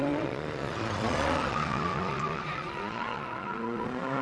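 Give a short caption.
Twin-turbocharged 5.0-litre Mercedes M119 V8 of a W124 E500 drift car revving.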